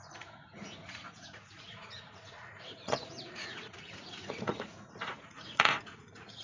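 Light metal clicks and taps as steel nails are pushed through the holes of a painted hacksaw frame plate and the plate is handled, the two loudest clicks near the end. Birds chirp faintly in the background.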